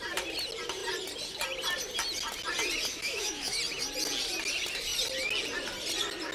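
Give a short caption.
Street ambience of small birds chirping and pigeons cooing, with scattered sharp clicks and a faint murmur of voices.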